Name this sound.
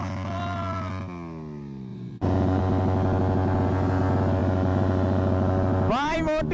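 motorcycle engine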